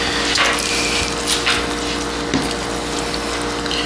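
Skin being peeled by hand off a blanched geoduck siphon: a few soft, wet peeling and slipping sounds and one small tick, over a steady faint hum.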